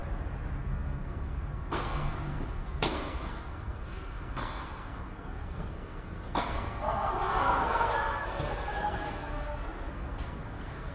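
Tennis rally on an indoor court: four sharp pops of the ball off racquets, roughly one to two seconds apart, echoing in the large hall. A short burst of voices follows the last hit.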